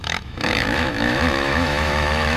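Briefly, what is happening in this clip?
Race ATV engines revving hard, their pitch climbing and falling again and again through the gears on a dirt track. They are heard from a camera riding on one of the quads, with another quad running just ahead.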